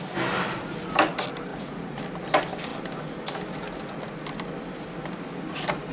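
Clear plastic packaging tray and cards being handled: a steady rustle of plastic with a few sharp clicks and taps.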